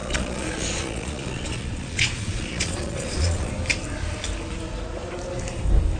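Close-miked eating sounds: chewing and wet smacking clicks, irregular and spaced, with squishing as bare fingers mix rice with coriander paste on a steel plate.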